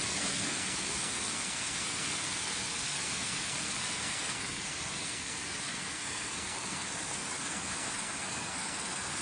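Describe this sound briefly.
A T660 high-speed candy forming machine running: a steady, even mechanical whirr with a strong hiss and no separate knocks.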